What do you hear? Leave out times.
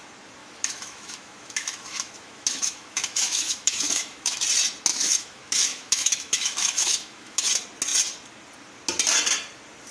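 A white dish scraping and knocking against a metal cooking pot in a run of short strokes as cooked rice is tipped and spread in a layer.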